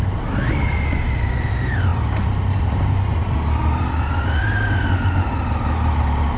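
Triumph Street Triple R motorcycle riding along, its engine whine rising, holding and falling twice as the revs change, over a steady low rumble.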